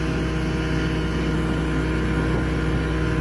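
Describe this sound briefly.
A light aircraft's engine and propeller run steadily as the plane comes in to land.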